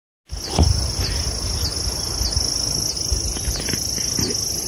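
Steady high-pitched insect chorus that swells and dips in a regular beat about one and a half times a second. A single sharp click near the start is the loudest sound.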